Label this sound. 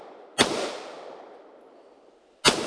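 pistol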